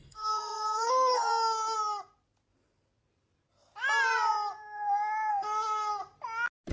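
Squeezable yellow rubber chicken toy squawking twice. Each squawk is a long, steady, nasal tone lasting about two seconds, and a short squeak follows near the end.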